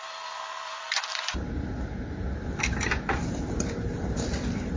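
Fire burning through a microwave oven's shell, crackling and popping. A few sharp pops come about a second in, then a low rumble joins under scattered crackles from about one and a half seconds in.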